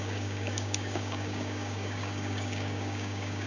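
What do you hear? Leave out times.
Steady low hum in the room, with a few faint, short clicks scattered through it.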